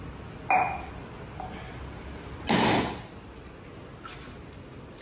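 A coconut being smashed against a hard stone floor: two sharp cracks about two seconds apart, the second much louder, each dying away quickly. A couple of faint clicks follow near the end.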